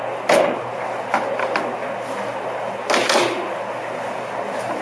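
Pneumatic nail gun firing into wooden cabinet parts: one sharp shot about half a second in, a few lighter taps, then two more loud shots close together about three seconds in, over a steady shop hum.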